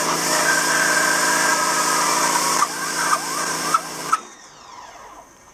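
Pressure washer running, its pump humming steadily under a hissing water jet that blasts grime off a GTD-350 turboshaft's open gearbox casing. The spray cuts in and out a few times, then stops about four and a half seconds in.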